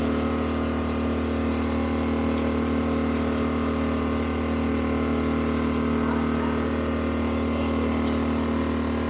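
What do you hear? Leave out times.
A steady mechanical hum, like a motor running, with several constant tones and no change in level.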